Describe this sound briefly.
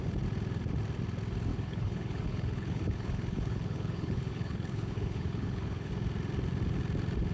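Motorcycle engine running steadily while riding along, heard as a continuous low rumble.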